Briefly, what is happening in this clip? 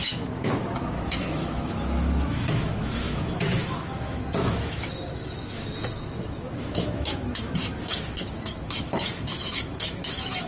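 A butcher's knife being sharpened on a honing steel: quick runs of metal-on-metal strokes, with single clinks between the runs.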